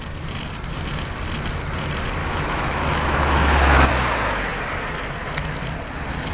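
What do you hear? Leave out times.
Wind rushing over the microphone of a camera on a bicycle climbing a road, over a steady low rumble of road noise.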